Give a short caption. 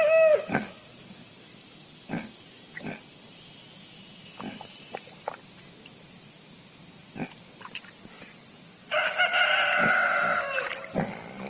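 Pigs wallowing in a shallow mud puddle: scattered small wet splashes, knocks and occasional grunts.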